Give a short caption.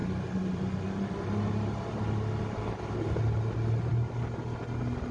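Yamaha 250 hp four-stroke outboard engine on a speedboat, running steadily at low speed.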